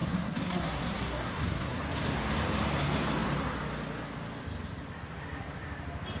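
A motor vehicle engine runs nearby with a low hum, swelling to its loudest about two to three seconds in and then easing off.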